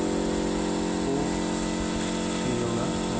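A machine running with a steady, even hum, with faint voices briefly heard in the background.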